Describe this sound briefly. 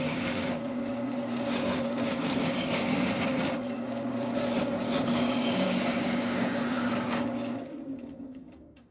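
Gouge cutting into a spinning redbud blank on a wood lathe: a scraping hiss of wood being shaved over the steady hum of the lathe motor.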